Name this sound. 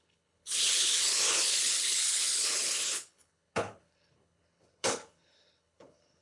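spray can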